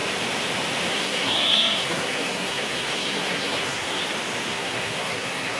forest-birds-insects-noise of trees, White Sea, Russia - forest-birds-insects-noise of trees
forest-birds-insects-noise of trees.
В лесу, шум деревьев, пение птиц, комары.